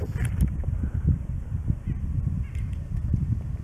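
Wind buffeting the microphone: an uneven low rumble that rises and falls in gusts, with a couple of faint clicks about half a second in.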